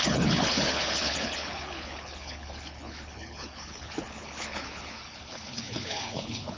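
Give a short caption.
A black retriever plunges off a rock into a pond.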